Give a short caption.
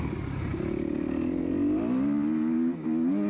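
Several motocross bikes on the track, their engine notes overlapping as each revs up through the gears, drops off and picks up again.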